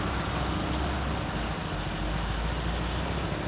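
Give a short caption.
Komatsu WA350 wheel loader's diesel engine running under load as it drives and pushes rubble with its bucket.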